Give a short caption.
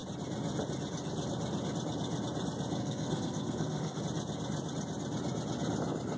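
3/4-ton Chevy pickup engines running steadily.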